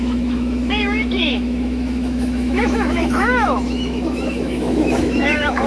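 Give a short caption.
Steady low hum and rumble of the tour boat's motor. Over it run voices or calls whose pitch wavers rapidly, on and off.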